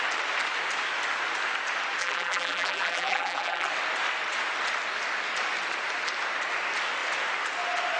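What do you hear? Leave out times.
Audience applauding: a long, steady round of clapping from many hands.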